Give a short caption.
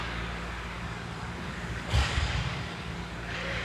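Ice hockey rink sounds: skate blades scraping and carving the ice.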